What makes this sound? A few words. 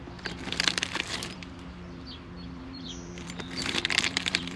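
sizzling hot dog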